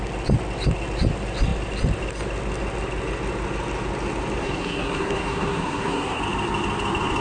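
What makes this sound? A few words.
diesel locomotive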